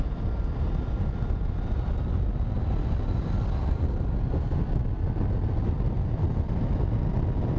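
Heavy wind rush on the microphone while riding a Yamaha MT-09's three-cylinder engine at a steady speed, with faint steady tones from the bike underneath.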